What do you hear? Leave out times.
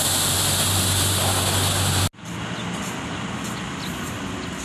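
Steady machinery noise with a low hum in a galvanizing workshop.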